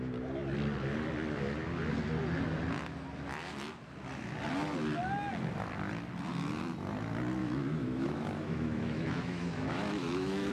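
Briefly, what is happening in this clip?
Several motocross bike engines racing around the track, revving and shifting, their pitch rising and falling as riders accelerate and brake past the camera.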